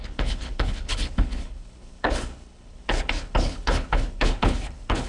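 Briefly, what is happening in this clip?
Chalk writing on a blackboard: quick taps and scrapes of chalk strokes.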